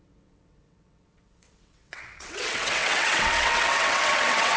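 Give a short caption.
The band's final notes ring out faintly and die away.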